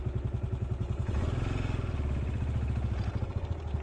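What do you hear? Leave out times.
Stock Yamaha SR400's air-cooled single-cylinder four-stroke engine running with an even, low pulsing beat.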